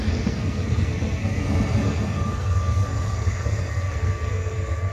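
Electric multiple unit passing over a level crossing: a steady rumble of wheels on rail with a faint steady tone above it, easing a little near the end as the train moves away.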